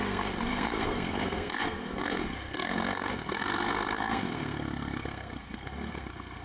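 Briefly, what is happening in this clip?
ATV engine revving up and down as it is ridden hard over a rough dirt trail, with clatter and knocks from the bumps.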